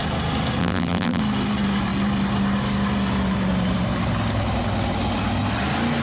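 Mega truck's engine running steadily as the truck drives through mud, the pitch dropping to a lower, steady note about three and a half seconds in as it eases off.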